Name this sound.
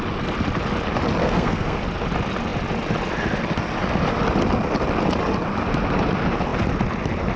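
mountain bike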